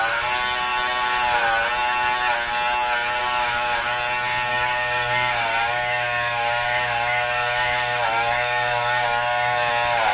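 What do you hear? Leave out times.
Corded electric hair trimmer buzzing steadily as it cuts into short hair at the side of the head, its pitch dipping briefly again and again.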